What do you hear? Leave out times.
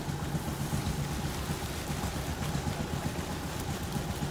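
A boat's engine running steadily, with water noise throughout.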